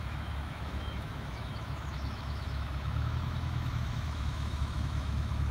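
Distant engine drone of a Cub bush plane on approach, a steady low hum growing slightly louder as the plane comes nearer about halfway through.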